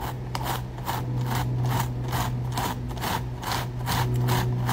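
Toothbrush bristles scrubbing lightly back and forth over a rhinestone-and-pearl fashion earring wet with jewelry-cleaning solution, a faint brushing stroke about three times a second.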